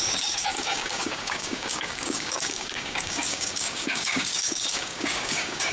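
A dog panting and moving about on a quilt, with many brief rustles and scuffs of the fabric.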